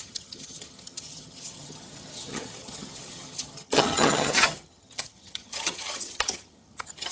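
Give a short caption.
Coins and small hard objects clinking and knocking in a series of separate sharp sounds.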